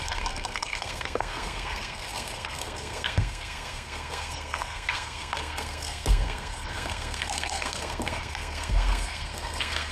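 Backgammon dice and checkers on a wooden board: a quick rattle of dice being shaken, then scattered sharp clacks and knocks as dice and checkers are set down on the wood, over a steady low hum.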